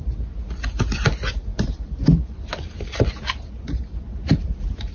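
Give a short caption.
Tarot cards being drawn from the deck and laid down one at a time on the table: faint, scattered taps and slides of card stock.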